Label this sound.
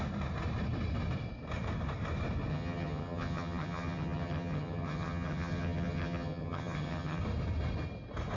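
freight train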